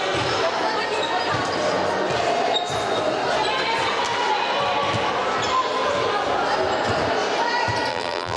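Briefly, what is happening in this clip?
A basketball bouncing and dribbled on a hardwood gym floor amid players' shouts and voices, echoing in a large hall.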